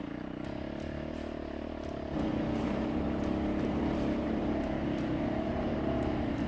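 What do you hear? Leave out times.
Dirt bike engine running on a singletrack trail with many sharp knocks and rattles over the terrain.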